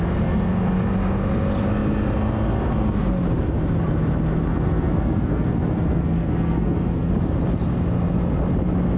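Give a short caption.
Yamaha R15M motorcycle's 155 cc single-cylinder engine running on the road with heavy wind rush.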